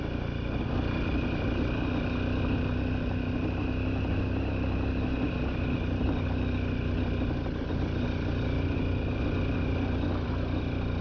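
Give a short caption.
Honda XR150L's single-cylinder four-stroke engine running steadily under way.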